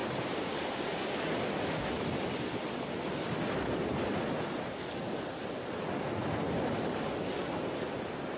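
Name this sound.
noise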